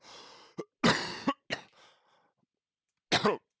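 A man coughing in a fit: one cough at the start, a stronger one about a second in and another just past three seconds, with breaths drawn in between.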